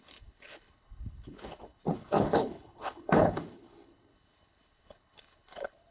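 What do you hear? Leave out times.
Handling noises.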